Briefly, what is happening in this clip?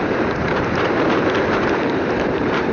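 Go-kart engine running steadily under throttle, heard from an onboard camera.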